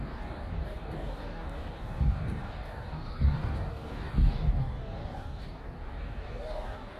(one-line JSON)
{"title": "National Dr. Sun Yat-sen Memorial Hall, Taiwan - Sightseeing", "date": "2015-06-22 15:17:00", "description": "A lot of Chinese tourists, Sound of thunder, Very hot weather, Bird calls", "latitude": "25.04", "longitude": "121.56", "altitude": "12", "timezone": "Asia/Taipei"}